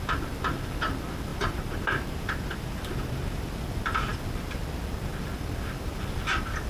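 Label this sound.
plastic parts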